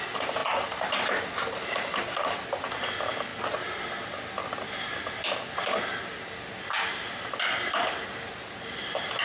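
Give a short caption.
Irregular small clicks, taps and rustles of hands handling electrical wires and a plastic twist-on wire nut in the wiring box of an electric water heater, as the wires are being disconnected.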